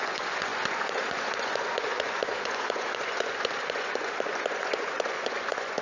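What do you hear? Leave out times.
Audience applause from a crowd.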